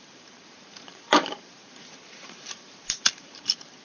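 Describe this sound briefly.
Metal clicks from a lever padlock and lock-picking tools being handled.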